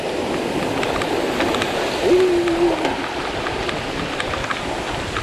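Steady rushing noise of a swollen mountain river running fast, mixed with wind on the microphone. About two seconds in there is a brief, steady low tone lasting under a second.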